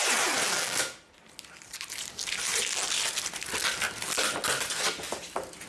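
Protective plastic film being peeled off a glass bath-screen panel: a loud rip for about the first second, then after a short pause a run of crackling and crinkling as more film comes away and is bunched up.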